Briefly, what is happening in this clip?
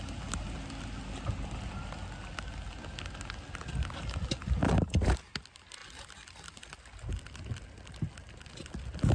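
Handling noise from a phone held or carried with its lens covered: muffled rustling and scraping.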